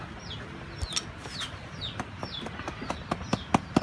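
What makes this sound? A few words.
chicks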